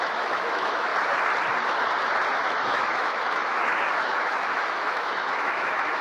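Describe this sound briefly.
A church congregation applauding after a joke. The applause holds steady.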